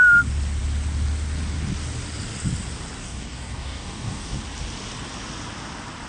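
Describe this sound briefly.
Steady rushing noise of a flooded river in heavy rain.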